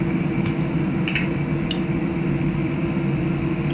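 Steady mechanical hum from a kitchen appliance, with a few light clicks and clinks of kitchenware being handled to make a salad dressing; the loudest clink comes about one and a half seconds in.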